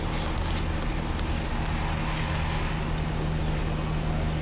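Vehicle engine idling with a steady low hum, with a few light clicks in the first second.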